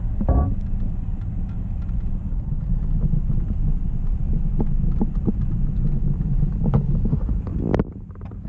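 Wind buffeting the camera's microphone: a loud, low rumble that eases suddenly about seven and a half seconds in, then picks up again.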